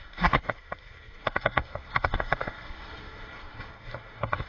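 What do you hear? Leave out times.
Mountain bike descending a rough dirt trail: a steady rumble from the tyres and frequent irregular knocks and rattles as the bike goes over bumps.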